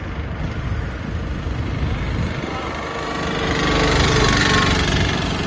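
Auto-rickshaw engine running as the three-wheeler approaches and passes close by, loudest about four seconds in.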